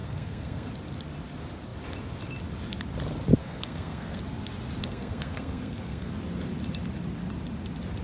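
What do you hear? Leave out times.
House sparrows pecking seed from a ceramic bowl: scattered light clicks and clinks of beaks on the bowl.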